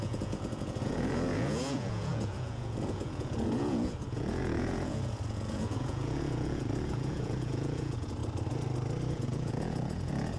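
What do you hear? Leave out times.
2019 KTM 250 EXC TPI's single-cylinder two-stroke engine revving up and down as the bike is ridden slowly over a rocky climb. The pitch rises and falls with repeated throttle blips.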